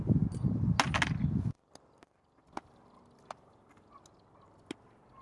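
Pliers working metal fence staples out of a wooden fence post: a rustle of handling with two sharp metallic clicks, which stops abruptly about one and a half seconds in, leaving only a few faint scattered ticks.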